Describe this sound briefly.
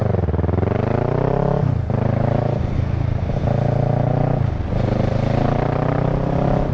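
Kawasaki Versys 650's parallel-twin engine running under way, heard from the rider's seat.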